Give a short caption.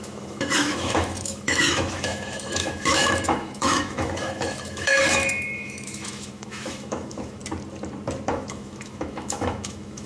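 Metal ladle stirring thick chickpea curry in a metal pot: wet scraping and knocks against the pot.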